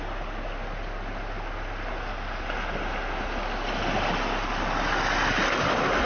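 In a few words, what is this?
ocean waves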